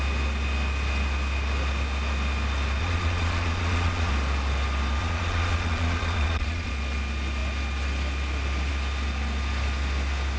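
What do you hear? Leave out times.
Fire engine's diesel engine running steadily with a deep hum, driving its pump while the hoses are flowing, with a thin steady whine above it.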